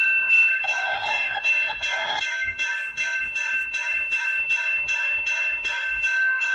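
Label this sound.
crossing bell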